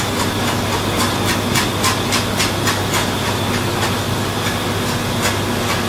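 Chef's knife chopping fresh parsley on a wooden cutting board: light, fairly regular taps of the blade on the board, about three a second, thinning out toward the end.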